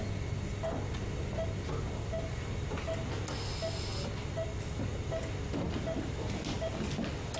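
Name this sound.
patient monitor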